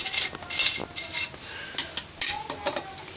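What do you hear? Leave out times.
Toothbrush bristles scrubbing an ant nest (formicarium) in short quick strokes.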